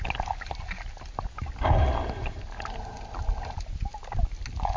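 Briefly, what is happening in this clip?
Underwater water noise on a swimmer's action camera.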